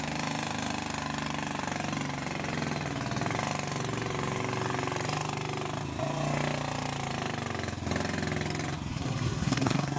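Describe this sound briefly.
Royal Enfield single-cylinder motorcycle engine running under load as the bike is ridden up a flight of stone steps, its revs shifting a little.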